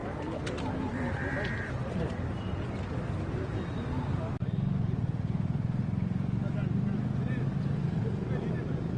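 Outdoor crowd ambience of people talking among themselves, with a short high chirp about a second in. After an abrupt cut a little past halfway, a steady low rumble of street traffic runs under the voices.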